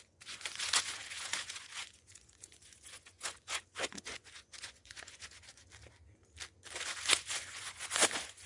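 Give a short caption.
Black plastic bag crinkling and tearing as it is pulled off a wrapped object, in irregular rustling bursts.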